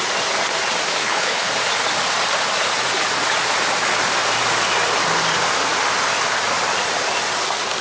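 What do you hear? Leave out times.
Steady rushing of running water.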